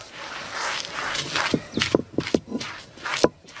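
Stone batán grinding guiñapo (dried sprouted maize): the rocking upper stone makes a gritty crushing scrape over the grain on the stone slab, with a run of sharp knocks in the second half as it rocks against the slab.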